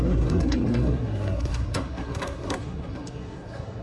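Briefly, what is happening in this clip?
Scattered sharp plastic clicks and taps as the paper pickup roller of a Canon MF3010 laser printer is handled and worked loose from its mounting.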